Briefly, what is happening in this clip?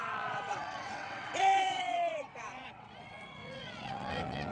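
A crowd of men shouting and calling out over one another as a horse is ridden past at a gallop.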